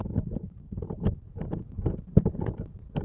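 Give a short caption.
A wrench clicking and knocking against a threaded fitting in short, irregular strokes as a hose adapter is tightened into the bottom of a foot wash valve.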